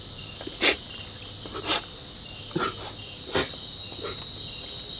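Crickets chirring in a steady, high-pitched drone, with a few short, sharp sounds about a second apart over it.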